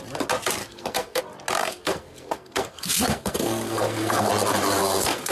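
Two Beyblade Burst spinning tops, Imperial Achilles and Master Valkyrie, clashing in a plastic stadium: rapid sharp plastic clicks and knocks as they hit each other and the stadium wall. From about three and a half seconds in, this turns into a denser, steadier whirring rattle with a low hum.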